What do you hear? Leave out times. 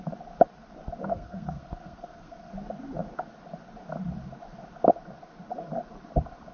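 Underwater sound heard through a submerged camera: a faint, muffled low rumble with irregular soft clicks and pops scattered throughout.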